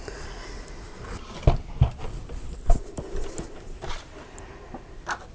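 Cards and cardstock sliding and rustling on a wooden tabletop, then a few knocks and thumps as a plastic die-cutting and embossing machine is moved into place and set down, the loudest thump about three seconds in.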